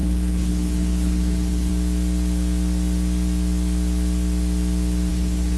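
Steady low electrical hum with a faint hiss, unchanging throughout; no other sound.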